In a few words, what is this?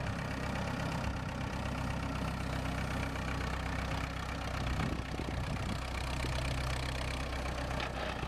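tractor engine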